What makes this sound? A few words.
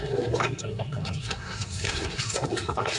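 wooden boards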